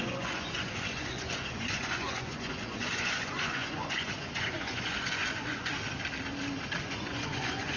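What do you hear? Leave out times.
A child's small bicycle with training wheels rolling over paving, with light rattling and clicking, and voices in the background.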